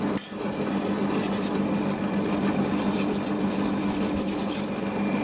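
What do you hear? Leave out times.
Small bench drill press running fast with a steady motor hum, its centre drill cutting and countersinking holes in a steel sheet plate with a scraping, grinding sound.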